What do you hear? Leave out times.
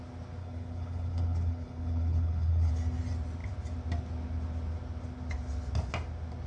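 Wooden box-lid parts and a small tool handled on a workbench: light clicks and taps.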